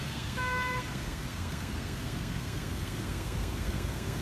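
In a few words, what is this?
traffic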